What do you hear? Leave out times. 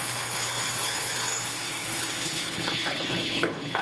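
Table saw running and ripping a wooden board lengthwise, the board fed past the blade with a push block. The motor gives a steady hum under the cutting noise.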